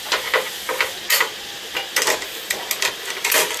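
A screwdriver working the cover screws of a Pioneer SA-8800II amplifier's metal case: a string of light, irregular clicks and ticks, a few a second.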